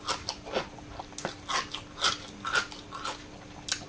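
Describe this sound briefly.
Someone chewing crunchy vinegar-marinated cabbage close to the microphone.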